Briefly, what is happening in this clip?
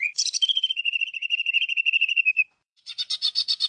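Cucak ijo (green leafbird) singing: loud, varied phrases of rapid chattering trills mixed with held, clear whistled notes and quick rising and falling notes.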